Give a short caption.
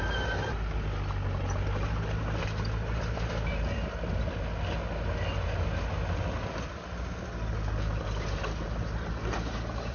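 Shantui DH17C2 bulldozer's diesel engine running steadily under load while pushing rock fill. There are occasional short high squeaks and knocks from the machine.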